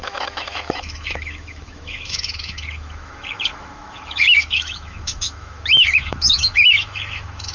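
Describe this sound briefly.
Cockatiel chirping: short, bright calls repeated in quick runs of several, with short pauses between the runs.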